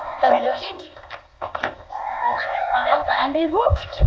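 A young child crying: two drawn-out, high-pitched, wavering cries, the second one longer, starting about two seconds in.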